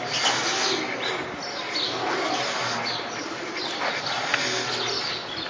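Birds chirping in short, scattered calls, with doves cooing.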